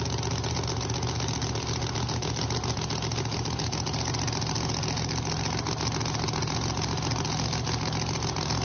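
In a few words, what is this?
car engine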